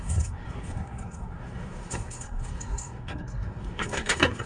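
Car keys on a key ring jangling at the ignition of a 1957 Chevy, a few light clinks at first and then a busy clatter from about four seconds in as the key is worked and turned. No cranking follows: the battery is dead.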